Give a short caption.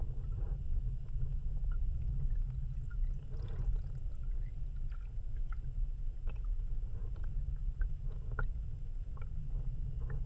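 Sound recorded underwater.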